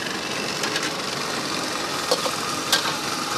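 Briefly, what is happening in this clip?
Metal ladle clanking and scraping against a wok as flat noodles and egg are stir-fried, with steady sizzling.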